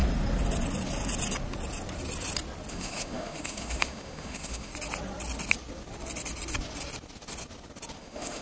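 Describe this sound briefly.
Old hacksaw blade scraping debris out of the gaps between the copper segments of a starter motor armature's commutator, in short repeated scratchy strokes with small clicks.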